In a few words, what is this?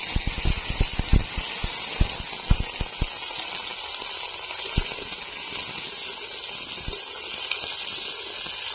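frying vegetables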